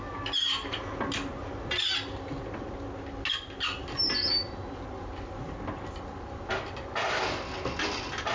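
Hand-cranked winch of a manually operated railway level-crossing barrier being turned, its gear wheel, wire cables and pulleys squeaking in irregular bursts, the longest near the end.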